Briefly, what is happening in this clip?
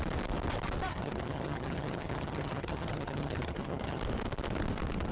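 Steady wind rush buffeting the microphone, over the road and engine noise of a Kymco KRV 180 TCS scooter being ridden at speed.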